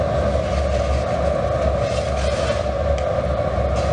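Steady, loud drone of glassworks workshop machinery, a constant low hum under a strong mid-pitched band, with a couple of faint clicks near the end.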